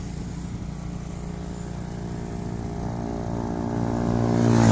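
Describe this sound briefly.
Steady engine drone and road noise of a moving vehicle, heard from on board.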